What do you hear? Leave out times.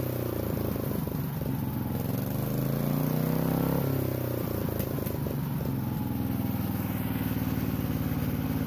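Cast-iron Briggs & Stratton engine running loudly.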